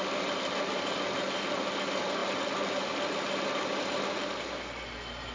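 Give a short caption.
Metal lathe running under cut, boring out the bore of a four-jaw chuck's backing plate: a steady machine hum with a constant cutting hiss.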